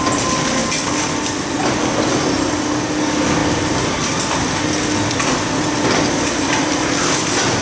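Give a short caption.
Demolition excavators, one a Kobelco, running steadily while a hydraulic crusher attachment breaks up a reinforced-concrete building, with a continuous engine hum and frequent small knocks and clatter of falling concrete debris.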